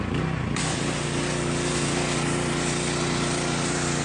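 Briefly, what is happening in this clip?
3000 PSI pressure washer running steadily.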